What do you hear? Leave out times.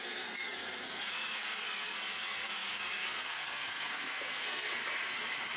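Shower turned on at the wall valve.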